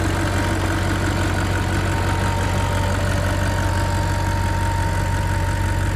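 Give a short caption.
2015 Audi RS5's naturally aspirated 4.2-litre V8 FSI engine idling steadily, heard from the open engine bay.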